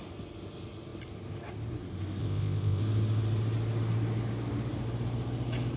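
A motor vehicle's engine running with a low, steady hum that grows louder about two seconds in and then holds.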